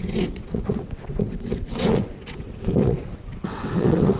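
Utility knife slicing old coated nylon skin away from a wooden kayak cockpit coaming, with the fabric being pulled and peeled off the wood: irregular scraping, rasping and crinkling strokes, the sharpest about two seconds in and about three seconds in.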